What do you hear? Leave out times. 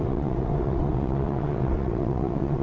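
Steady road and tyre noise heard inside the cabin of a 2023 Tesla Model 3 Performance cruising on the freeway at about 60 to 66 mph: an even low rumble with no engine note.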